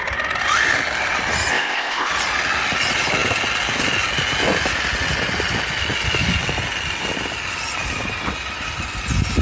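Traxxas E-Revo RC truck's electric motor and drivetrain whining steadily as it drives forward, pushing snow with a plow blade, with a brief rising whine about a second in. A few dull thumps near the end.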